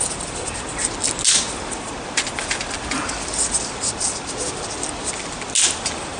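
Dry dead twigs snapped by hand: two loud, sharp cracks, about a second in and near the end, with fainter snaps and crackles between.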